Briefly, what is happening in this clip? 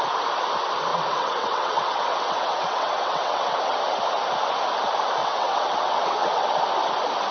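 Steady whooshing womb-sound noise, an even hiss with no beat or rhythm, of the kind played to soothe crying and colicky babies.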